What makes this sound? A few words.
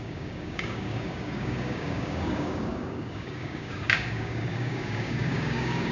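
vehicle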